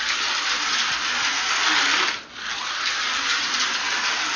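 Tyco 440-X2 HO slot car running flat out around the track, with a steady high-pitched mechanical buzz from its small motor, gears and pickups. The buzz drops out briefly about halfway through.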